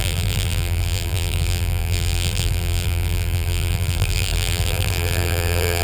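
Engine of a modified off-road 4x4 truck running steadily at low revs, a deep, even rumble with no revving.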